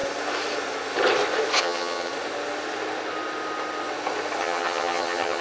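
Komatsu PC200LC hydraulic excavator's diesel engine running steadily as the boom and bucket move, with two sharp knocks about half a second apart around a second in and a faint rapid ticking setting in near the end.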